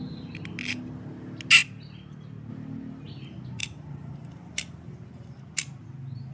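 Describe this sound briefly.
Sharp clicks of metal parts being handled as screws and threaded rods are fitted into an aluminium square tube.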